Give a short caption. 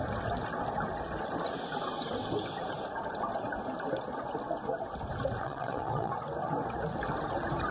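Underwater rush and bubbling from a scuba diver's regulator.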